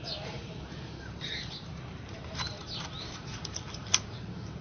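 Light metallic clicks and ticks from a stainless worm-drive hose clamp band being handled and wrapped around the piston rings, used as an improvised ring compressor. A run of sharp clicks starts about halfway in, and the loudest comes near the end.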